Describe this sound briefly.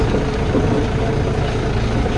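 Engine of the vehicle towing an open farm-tour trailer, running steadily with a low hum as the ride moves along.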